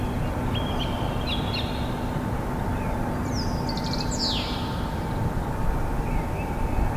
R. Actriz Palmira Bastos, Lisboa, Portugal - Spring will arrive, early bird activity (2)
birds from the window, before sunrise
some machinery is heard also
Grande Lisboa, Área Metropolitana de Lisboa, Portugal, 16 February 2021